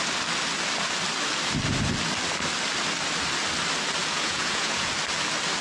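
Steady rain falling through the woods, an even hiss, with a couple of sharp single drop ticks.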